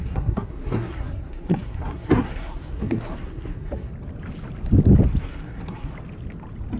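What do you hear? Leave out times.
Small waves lapping and slapping irregularly against the hull of a Hobie Outback kayak under sail, with wind buffeting the microphone.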